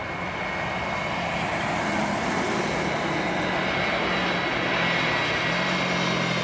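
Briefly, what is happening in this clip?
Jet airliner passing low overhead on final approach with its gear down.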